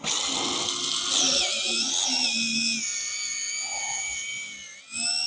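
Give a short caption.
Slot car's small electric motor whining at high speed, spinning its rear urethane tires against sandpaper to scuff and true them.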